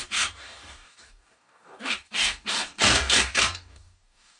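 Wooden shelf boards being handled and set in place: two knocks near the start, then a quick run of about six knocks and scrapes about two seconds in.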